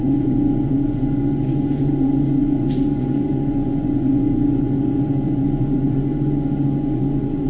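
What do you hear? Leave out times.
Ambient drone: several low, sustained tones held steady and layered, with no beat and no pauses, resonant like a gong or singing bowl.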